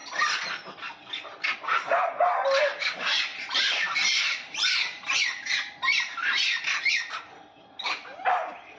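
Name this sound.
dog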